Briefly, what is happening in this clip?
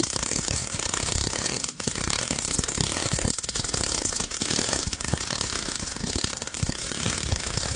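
MIG welding arc laying a bead along a sheet-metal joint.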